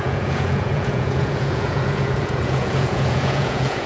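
Wind rumbling steadily on the microphone over the rush of sea water around a sailing yacht under way.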